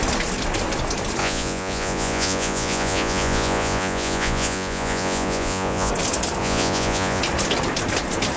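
Steady heavy rain falling, with many separate close drops ticking sharply through the hiss.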